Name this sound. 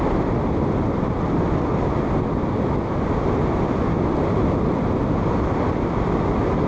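wind noise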